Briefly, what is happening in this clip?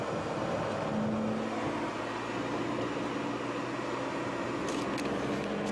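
Engine hum and road noise inside the cabin of a moving car, steady throughout.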